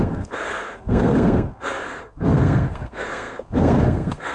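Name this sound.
breathing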